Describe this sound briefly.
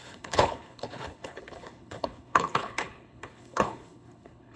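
Clear plastic packaging crackling and snapping as it is handled and peeled off a plastic tray.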